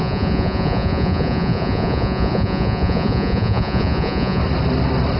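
Steady, loud running noise of a fishing boat under way: the engine running, with water rushing along the hull.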